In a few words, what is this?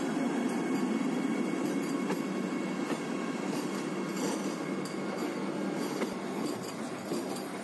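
train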